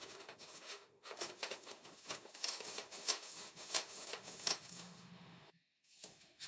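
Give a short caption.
XPS foam model-plane parts being handled and rubbed together by hand.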